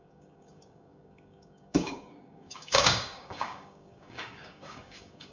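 Metal kitchen tongs clacking and tapping against the wok and serving bowl while stir-fried noodles are dished up. There is a sharp clack about two seconds in and the loudest knock about a second later, then a few lighter clicks.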